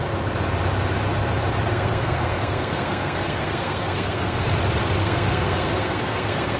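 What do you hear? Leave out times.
Diesel rail vehicle engine running in the distance with a steady low drone.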